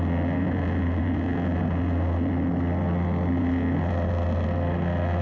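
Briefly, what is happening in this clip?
Pressure washer spraying through a turbo nozzle onto terracotta roof tiles: a loud, steady spray of water over a low, unbroken hum.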